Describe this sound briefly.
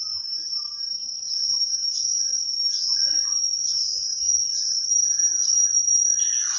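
Crickets trilling in a steady high-pitched drone.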